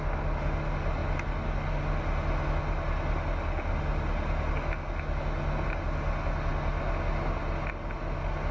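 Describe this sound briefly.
Pipistrel Virus light aircraft's engine and propeller running with a steady drone, with a few brief dips in level.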